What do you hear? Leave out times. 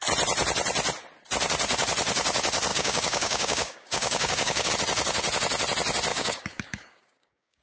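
RPK light machine gun firing on full automatic in three long bursts.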